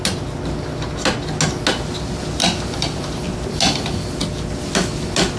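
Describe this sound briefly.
Steel Allen key turning a socket-head screw into a metal saw guide by hand.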